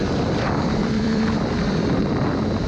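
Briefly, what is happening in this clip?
Triumph Daytona 675R's inline three-cylinder engine running steadily at track speed, heard from an onboard camera, with heavy wind rush over the microphone.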